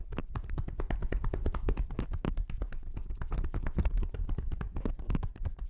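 Hands tapping and patting quickly on a leg in denim jeans as massage strokes, a dense, uneven run of short sharp strikes at several a second.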